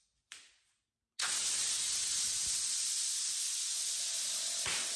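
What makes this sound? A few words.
compressed air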